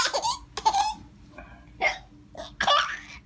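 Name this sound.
baby laughter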